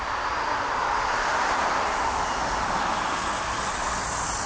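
A road vehicle passing on a city street: tyre and engine noise swells to a peak about two seconds in, then slowly eases off.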